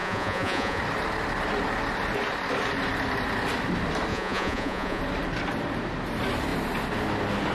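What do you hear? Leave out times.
Road traffic on a city street: engines of cars, buses and trucks running and passing, with scattered short clicks and knocks.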